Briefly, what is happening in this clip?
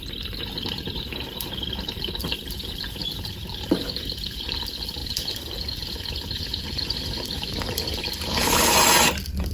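Water in a glass beaker bong bubbling steadily through one long inhale.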